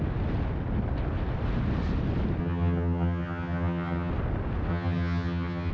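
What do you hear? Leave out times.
Wind rushing over a GoPro action camera's microphone during a fast ski descent, with the skis hissing and scraping over groomed snow.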